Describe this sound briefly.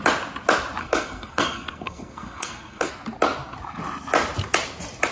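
Hand milking a sheep.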